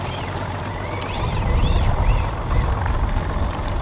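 Evinrude outboard motor running at low speed: a steady low drone that swells about midway through. Faint rising-and-falling whines sound above it.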